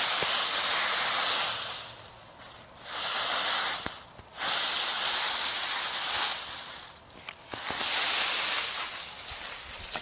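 Dry autumn leaves rustling and crunching as a small dog bounds and burrows through a leaf pile. The noise comes in repeated stretches of a second or two, with short lulls between them.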